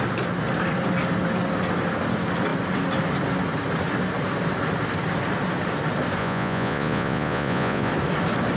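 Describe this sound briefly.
Heavy mining machinery running: a diesel excavator engine drone under a continuous dense rattle of rock and steel, as iron ore is sifted in a skeleton bucket.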